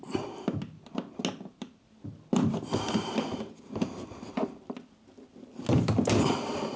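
Knocks and thunks from the casing of a Creality CFS filament box as its parts are handled and clips are pushed into place with a tool. There is a sharp knock at the start, the loudest thunk about two and a half seconds in, and a couple more just before the end.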